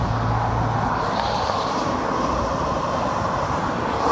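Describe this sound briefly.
Passing road traffic: the steady rush of tyres and engine noise as a car transporter lorry goes by below.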